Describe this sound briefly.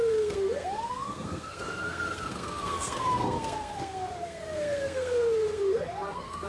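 Fire truck siren wailing, heard from inside the cab on the move: each wail rises quickly.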